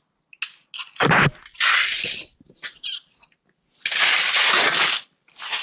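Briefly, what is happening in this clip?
Irregular bursts of rustling, scraping and crunching as an angler handles line and gear while bringing a hooked fish up through the ice.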